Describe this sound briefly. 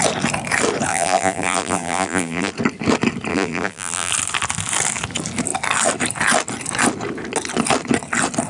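Close-miked crunching of a fried Korean corn dog's crisp batter crust, bitten and chewed over and over.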